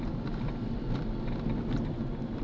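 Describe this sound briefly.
Steady low rumble of vehicle and road noise.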